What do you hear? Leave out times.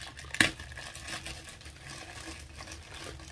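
Plastic wrapping on a rolled canvas crinkling as it is handled and pulled open.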